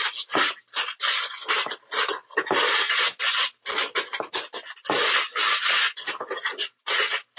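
A handful of coloured craft sticks being stirred and rattled by hand in a metal pail, an irregular clatter and scraping as they are mixed up.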